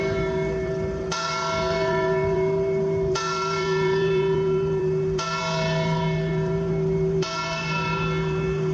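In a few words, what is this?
bell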